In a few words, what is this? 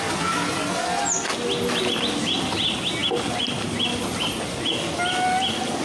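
outdoor ambience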